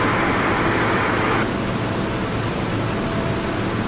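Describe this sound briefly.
Steady noise of a parked jet airliner running on the apron, a hiss over a low hum.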